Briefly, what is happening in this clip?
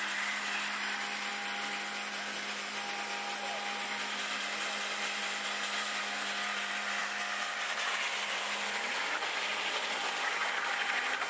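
BMW 3 Series (E36) doing a burnout.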